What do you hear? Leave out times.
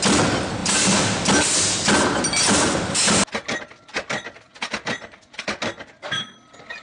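Metalworking machinery working steel discs.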